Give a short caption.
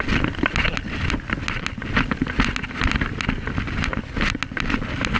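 Dense, irregular rattling and scraping clicks as the camera's mount is jostled while it is moved over paving.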